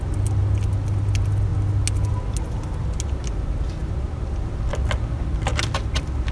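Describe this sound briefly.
Male Eurasian bullfinch pecking and husking sunflower seeds in a feeder tray.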